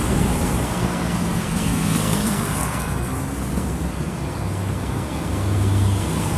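Road traffic running steadily with a low engine hum, and under it the sizzle of dough frying in a wok of hot oil.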